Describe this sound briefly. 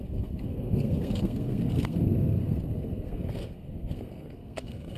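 Mountain bike descending a dusty downhill trail: a steady, loud rumble of knobby tyres over dirt and rocks mixed with wind on the helmet camera's microphone, with two sharp knocks from the bike over bumps.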